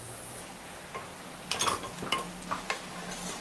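Wooden spatula knocking and scraping against the side of a metal pressure cooker while stirring masala: a run of short knocks and clicks starting about halfway through, the loudest near the end.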